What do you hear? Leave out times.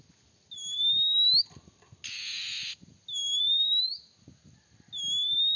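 Male oriental magpie-robin (kacer) calling.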